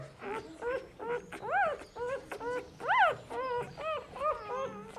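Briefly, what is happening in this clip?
High, quickly repeated whining squeaks.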